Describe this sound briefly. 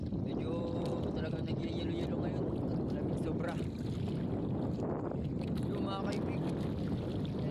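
Boat engine running steadily, with wind buffeting the microphone.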